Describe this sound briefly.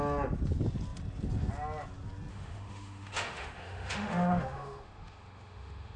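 Cattle mooing again and again, some calls long and drawn out, as cows and calves are being sorted apart for weaning.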